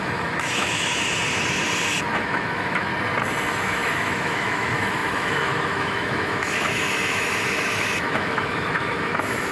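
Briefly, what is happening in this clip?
Belt-fed multi-row woodworking boring machine (JESH Z6XL) running as it feeds and bores a panel.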